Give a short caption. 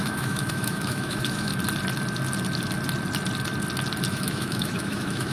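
Butter sizzling in a non-stick frying pan with sliced garlic and chopped chillies frying in it: a steady hiss with many fine crackles, over a constant low hum and a thin steady high tone.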